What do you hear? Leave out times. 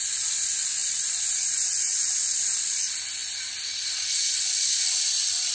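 Lego gondola lift mechanism running.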